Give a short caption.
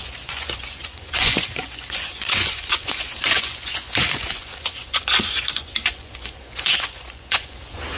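Dead wood snapping and crackling as a dead leaning sapling is pulled down through the branches: a string of sharp cracks with rustling between them.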